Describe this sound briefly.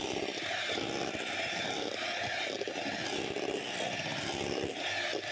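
Handheld electric mixer running steadily, its beaters whipping cream in a metal bowl.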